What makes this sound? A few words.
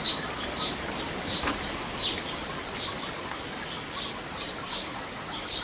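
bird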